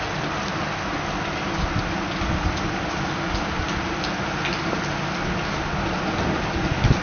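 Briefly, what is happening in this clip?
Water splashing and pattering steadily.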